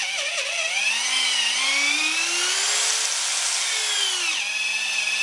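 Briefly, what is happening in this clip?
Corded electric drill boring a long bit down into a laminated timber keel.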